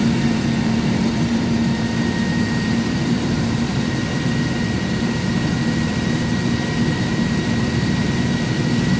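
Fan blower running steadily: an even rush of air with a steady low hum and a faint high whine.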